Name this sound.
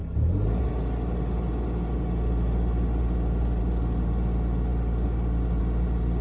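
excavator engine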